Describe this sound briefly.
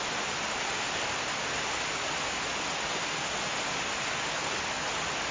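Steady rush of water flowing over the rocks of a shallow stream.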